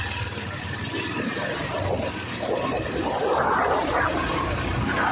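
A vehicle running: a steady low rumble that grows slightly louder about one and a half seconds in.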